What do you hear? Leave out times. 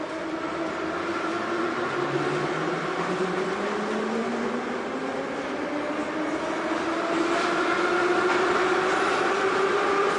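81-717/714 metro train accelerating away from a station, heard from inside a passenger car. The traction motors' whine rises steadily in pitch as it picks up speed, over the rumble of the running gear, and grows louder.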